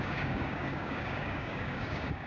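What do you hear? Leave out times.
Mutiara Selatan express passenger train passing at speed close by, its coaches' wheels running loudly over the rails.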